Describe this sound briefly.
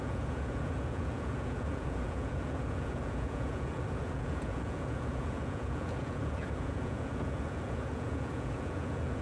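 Steady low rumble of a truck on the move, heard from inside the cab: engine and tyres running on a snow-covered road.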